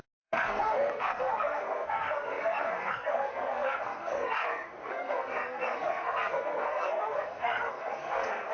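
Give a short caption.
A chorus of many harnessed sled dogs barking and yipping over one another without pause, the excited din of dog teams eager to run.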